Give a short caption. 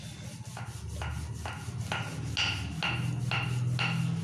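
Wooden rolling pin rolling paratha dough back and forth on a floured granite counter.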